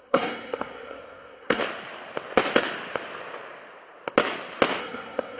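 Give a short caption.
Compound firework cake firing aerial shots one after another.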